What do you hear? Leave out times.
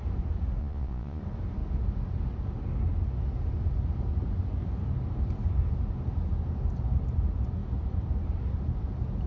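Steady low rumble inside a moving car's cabin, made by the engine and by tyres on wet highway pavement.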